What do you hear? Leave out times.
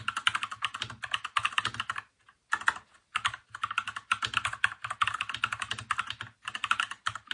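Fast typing on a TM680 68% hot-swap mechanical keyboard fitted with Cobalt POM linear switches and blank PBT keycaps: a dense run of key clacks, broken by a few brief pauses.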